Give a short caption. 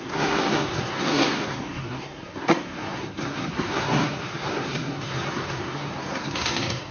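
Plastic bag rustling and ornaments being set down in an empty glass aquarium, with a few short clicks of objects against the glass or gravel, over a faint low hum.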